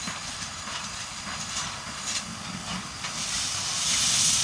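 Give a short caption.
Pt47 steam locomotive letting off steam.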